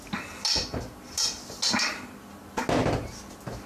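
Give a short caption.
Hands kneading and pressing soft biscuit dough in a stainless steel mixing bowl, the bowl giving about six irregular knocks and scrapes as it is worked.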